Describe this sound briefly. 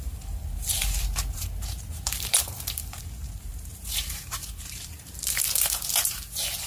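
Sequin-filled slime being stretched, folded and squeezed by hand.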